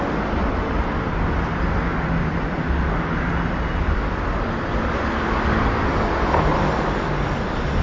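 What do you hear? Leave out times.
City street ambience with road traffic: a steady rumble of passing vehicles.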